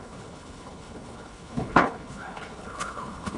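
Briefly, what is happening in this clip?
A few sharp knocks on a hard surface.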